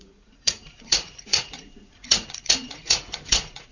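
Slide hammer being struck repeatedly to pull a propeller-shaft seal from a Yamaha outboard's lower unit, its locking pliers gripping screws driven into the seal: eight sharp metal clanks, about two a second, each with a brief ring.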